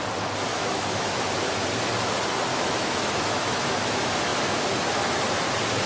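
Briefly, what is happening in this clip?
Steady rush of water falling from the rim of a tiered ornamental fountain into its pool below, an even splashing that does not change.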